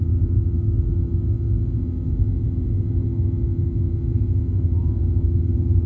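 Cabin noise inside a Boeing 737-800 climbing after takeoff: the steady low rumble of its CFM56-7B turbofan engines, with a steady low hum.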